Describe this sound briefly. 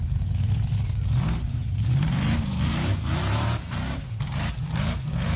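Formula offroad buggy's engine running under load as it climbs a forest slope.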